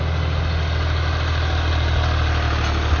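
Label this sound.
tractor engine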